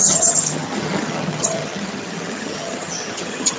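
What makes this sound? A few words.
bee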